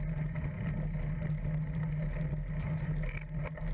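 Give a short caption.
Steady rolling and wind noise of a bicycle riding over asphalt and gravel, picked up through the frame by a GoPro Hero 2 mounted on the seat post, with a loud constant low drone.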